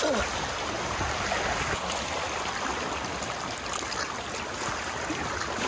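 Calm sea washing steadily against the shore rocks, with a short falling squeak just after the start.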